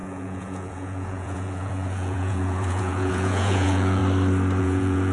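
Erbauer ELM18-Li 36V cordless lawnmower's electric motor and blade running while cutting grass: a steady hum with a rushing noise, growing louder as the mower comes closer and loudest about four seconds in.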